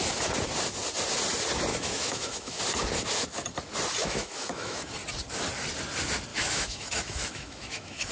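A hatchet blade scraping and knocking against split wooden sticks, with rustling of dry wood shavings, in irregular strokes and clicks.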